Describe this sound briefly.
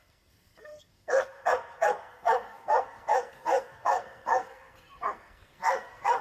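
A small dog barking repeatedly.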